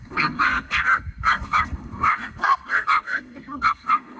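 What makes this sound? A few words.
dog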